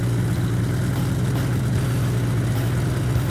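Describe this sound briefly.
Snowmobile engine running at a steady drone.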